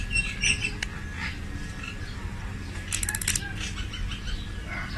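Nylon cable tie zipped tight, a quick ratcheting run of clicks about three seconds in, with faint bird chirps around it.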